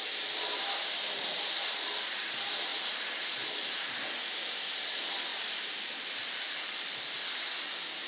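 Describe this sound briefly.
Paint being sprayed: a steady hiss of air and paint from the sprayer.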